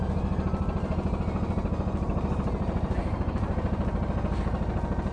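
Engine aboard a bagang fishing boat running steadily, with a fast, even pulse.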